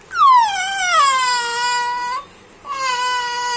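Infant's voice: two long, high-pitched vocal calls, the first about two seconds long and falling in pitch, the second, after a short pause, held at a steady pitch.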